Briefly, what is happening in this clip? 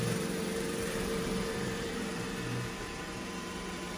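iRobot Roomba J7+ robot vacuum running: a steady whirring hiss from its suction fan and brushes.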